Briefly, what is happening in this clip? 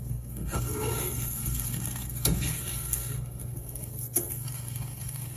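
Stirring and sizzling in a frying pan, with a few sharp knocks of a utensil against the pan.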